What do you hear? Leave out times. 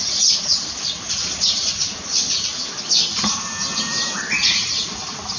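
Small birds chirping in quick, dense runs throughout, with a few brief whistled notes now and then.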